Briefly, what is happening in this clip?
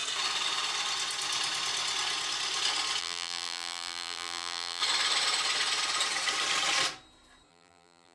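A machine running with a fast, repetitive mechanical chatter, cut into pieces.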